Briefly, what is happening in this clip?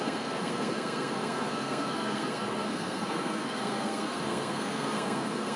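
Diesel engine of a Volvo WG64 crane truck running steadily to drive the hydraulic knuckle-boom crane as the boom is worked, with a thin steady whine running through it.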